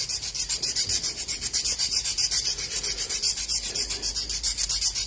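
Diamond file stroked rapidly back and forth across the tip of a lathe thread-cutting tool, filing a small radius on its front face: an even rasping at about six strokes a second that stops abruptly near the end.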